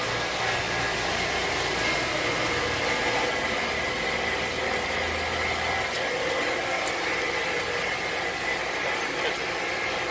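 A vehicle engine idling steadily, with a low hum and a few steady higher tones, among faint background voices.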